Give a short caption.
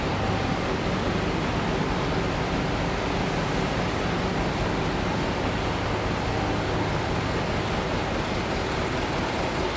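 Steady noise of a bus idling close by: a low engine hum under a broad hiss, with no clear changes.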